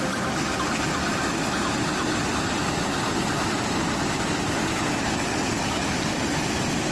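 River water rushing, a steady low rumble.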